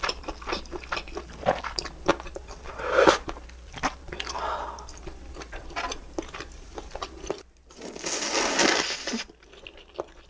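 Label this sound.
eating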